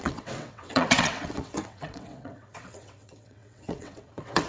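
Large cardboard shipping box being opened and handled: scattered knocks and scrapes of cardboard, the loudest about a second in and two more near the end.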